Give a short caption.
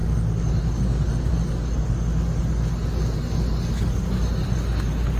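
Crickets or other insects trilling steadily in a high, thin band, over a steady low hum.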